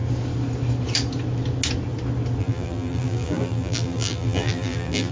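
About half a dozen short, sharp clicks, spaced irregularly a second or so apart, from a freshly serviced Bontrager Drop Line dropper post being handled and cycled to check that it works.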